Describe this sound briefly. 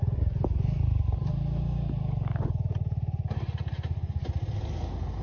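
Suzuki Access 125 scooter's single-cylinder four-stroke engine idling with a fast, even putter, with a few sharp knocks and clicks.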